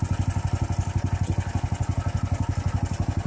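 Duramax XP18HPE 18 hp single-cylinder engine on a chipper shredder, running unloaded with nothing being fed, giving a steady rapid exhaust beat of about twelve pulses a second.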